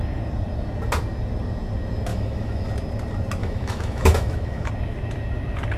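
Steady low rumble of a KTX high-speed train carriage running at speed. A few light clicks sound over it, then a sharper knock about four seconds in as a snack packet is taken from the vending machine's delivery slot.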